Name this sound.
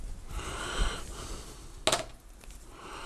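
breathing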